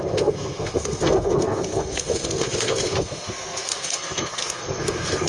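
Fiberpac 370B brash baler at work: its carrier machine runs steadily while brash is fed and compressed, with many sharp cracks and snaps of branches breaking.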